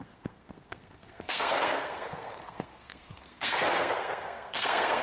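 Four blank revolver shots: one about a second in, another two seconds later, then two in quick succession near the end, each trailing off over about a second.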